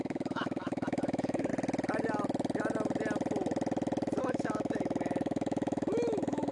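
Single-cylinder vertical-shaft small engine on a homemade boat motor, idling steadily through a homemade heat-wrapped exhaust muffler with a rapid, even firing beat.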